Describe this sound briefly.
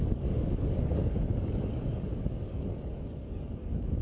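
Wind rushing over the microphone of a camera on a paraglider in flight, a steady low rumble.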